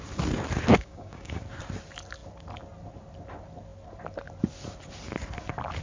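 Eating rice by hand: fingers working rice on a plate, with chewing and small mouth clicks. A loud burst of rustling noise in the first second, then softer scattered clicks.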